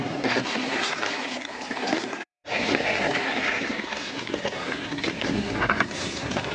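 Wind buffeting a riding camera's microphone while a Lapierre eZesty e-mountain bike is ridden, with tyre noise and frequent rattles and knocks over rough ground. The sound cuts out abruptly for a moment about two and a half seconds in.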